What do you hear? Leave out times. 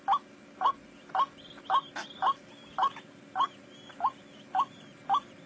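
White-breasted waterhen calling.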